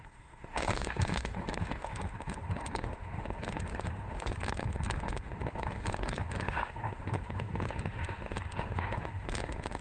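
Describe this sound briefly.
Hok skis gliding and crunching through deep fresh snow, with irregular sharp cracks and crackles of snow-laden branches brushing past.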